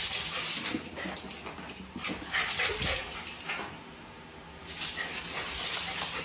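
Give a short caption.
A husky vocalising as it dashes about, with scattered clicks and a few dull knocks.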